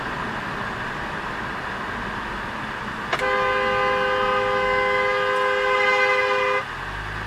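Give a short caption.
Car horn held in two long blasts.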